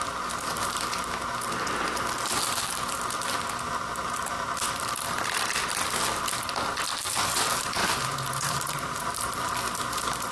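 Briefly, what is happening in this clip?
Plastic shrink-wrap on a Blu-ray case crinkling and scratching as fingernails pick at it along the case's edge, with scattered small clicks.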